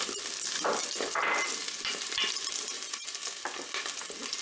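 Onions sizzling in hot olive oil in the nonstick inner pot of a Cookeo multicooker on its browning setting; the sizzle starts abruptly as they go in. A wooden spoon stirs and scrapes among them, with a few short knocks, the strongest about one and a half seconds in.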